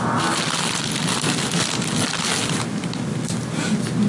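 Close handling noise from a small handheld device being fiddled with: a sharp click, then rustling, scraping and small clicks for a couple of seconds, and one more short click near the end.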